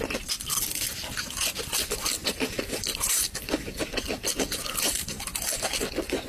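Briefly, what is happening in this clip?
Close-miked eating of crispy, sauce-coated fried food on skewers: crunchy bites and chewing, with many sharp crunches coming one after another.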